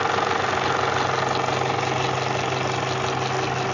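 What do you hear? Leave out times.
Old film projector running: a steady motor hum with a fast, even clatter of its film mechanism.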